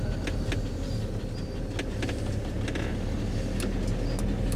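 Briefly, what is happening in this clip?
Fiat-based motorhome driving slowly: steady low engine and road rumble, with light, irregular clicks and rattles throughout.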